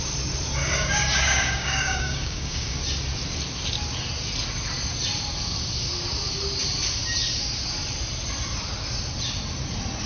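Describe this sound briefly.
A rooster crowing a few times.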